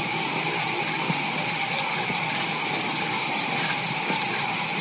Wauchula, FL, USA - Ibis Evening
Place- Wauchula Florida, Ibis House
Audio recording of soundscape. Soundscape dominated by amphibian voices.
Distant Animal Howl
Situation- Attempt to observe night launch of Space Shuttle ~ 90 miles distance inland SE from launch site on Atlantic coast of Florida.
No moonlight, very dark evening. Clear sky.